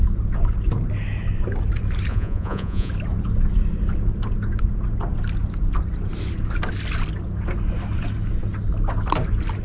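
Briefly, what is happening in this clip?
Steady low hum and water slapping against a bass boat's hull, with many light scattered knocks and rattles as a crappie is handled and unhooked from the landing net at the bow.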